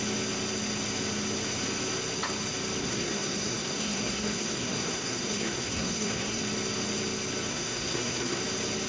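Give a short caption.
Steady electric machinery hum of running machine-shop equipment.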